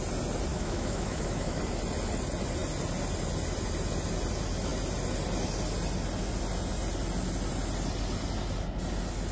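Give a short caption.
Cabin noise of a 1929 Ford Tri-Motor: the steady drone of its radial engines and propellers with wind rush, during approach and landing.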